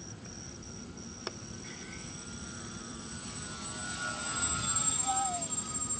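Twin-propeller RC model PBY Catalina flying a low pass: the drone of its motors and propellers grows louder as it approaches, is loudest about four and a half seconds in, then fades with a slightly falling pitch.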